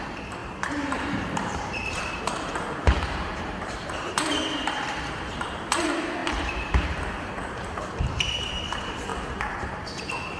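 Table tennis ball being hit back and forth in a rally: sharp clicks of the ball off the rackets and table, coming irregularly about every half second.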